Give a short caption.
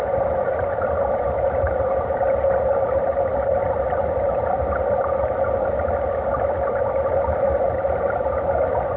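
Steady rush of flowing stream water heard underwater: a dull, even noise with a low rumble.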